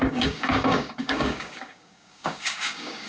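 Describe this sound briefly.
Handling noise from bicycle cables and cable housing being threaded along a road bike frame: scattered small clicks, taps and rustles.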